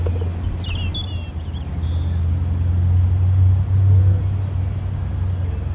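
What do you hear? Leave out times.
Open-air ambience.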